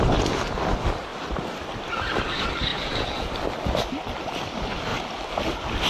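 River water rushing past with wind buffeting the microphone, gusting near the start and again toward the end, and light rustling and footsteps through grass and brush on the bank.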